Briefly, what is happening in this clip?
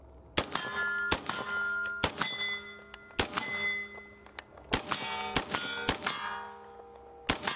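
Bear Creek Arsenal side-charging AR-15 firing .223 in quick strings of shots, with steel targets clanging and ringing after the hits.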